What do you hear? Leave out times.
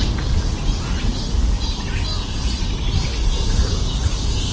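Summer insects buzzing and chirping.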